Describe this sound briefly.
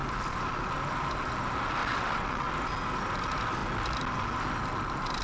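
Road and engine noise inside a moving car, picked up by a dashcam microphone: loud and steady, with a constant hum in it.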